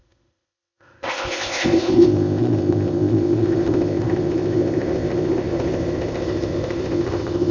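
A vehicle engine starting about a second in, after a moment of silence, then running at a steady speed with an even hum.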